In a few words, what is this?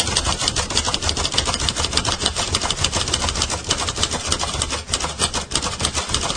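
typewriter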